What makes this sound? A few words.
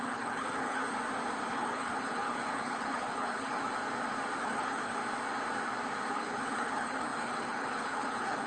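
suction vacuum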